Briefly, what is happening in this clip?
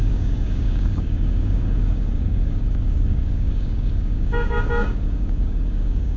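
Steady low rumble of a car on the road, with two short vehicle horn toots.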